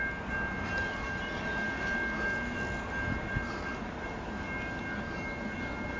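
Distant CSX freight train approaching: a low rumble, with a steady high tone of several notes held over it.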